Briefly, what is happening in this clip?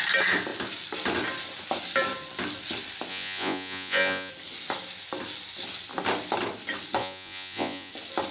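Spatula scraping and knocking against a stainless steel kadai, stirring garlic cloves into onion and tomato frying in oil, with a steady sizzle underneath. The scrapes come irregularly.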